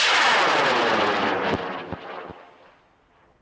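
High-power L1300 solid rocket motor igniting with a sudden loud roar at liftoff. The roar sweeps and fades over about three seconds as the rocket climbs away, with a few sharp crackles near the end.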